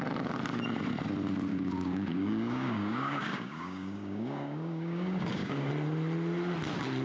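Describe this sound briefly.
Mitsubishi Lancer Evolution rally car's turbocharged four-cylinder engine driven hard.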